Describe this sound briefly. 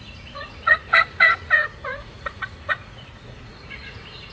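Wild turkey gobbling.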